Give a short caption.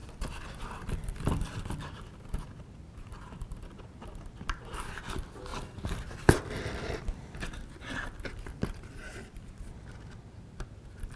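Hand saddle stitching of leather: waxed thread drawn through the stitching holes and the leather piece handled, heard as faint, intermittent scratchy pulls and rustles with a few light clicks.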